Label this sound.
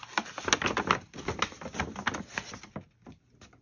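paper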